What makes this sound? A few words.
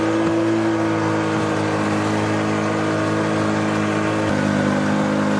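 boat engine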